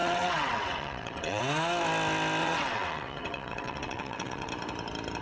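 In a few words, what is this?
chainsaw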